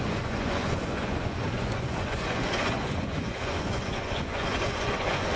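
Wind buffeting an outdoor microphone: a steady low rush of noise with no pitch, rising and falling slightly.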